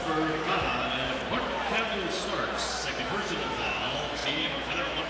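A broadcast graphic transition sting, a swish with a low boom, right at the start, followed by the sound of a basketball arena: a crowd's many voices.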